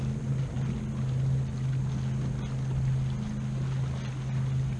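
A boat motor drones steadily at a low pitch, with water lapping at the kayak's hull.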